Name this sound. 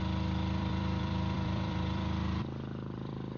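boat engine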